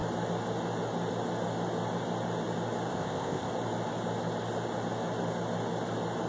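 A steady low mechanical hum with an even hiss under it. It runs unchanged, with no distinct events.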